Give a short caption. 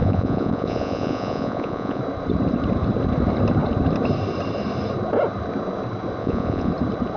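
Scuba diver breathing through a regulator underwater.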